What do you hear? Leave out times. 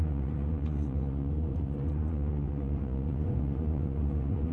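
Jet airliner cabin noise during the descent to land: a loud, steady roar of engines and rushing air, with a steady low hum running through it.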